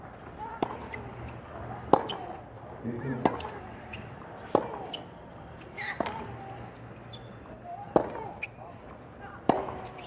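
Tennis rally on a hard court: the ball is struck by rackets about seven times, roughly every one and a half seconds, each hit a sharp pop, with fainter ball bounces between hits. There are short grunts from a player on some strokes.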